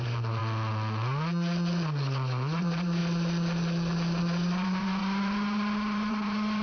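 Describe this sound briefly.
RC buggy's motor running under changing throttle.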